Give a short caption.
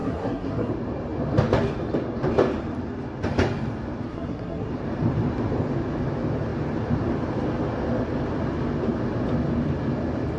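Train running along the track with a steady rumble of wheels on rail.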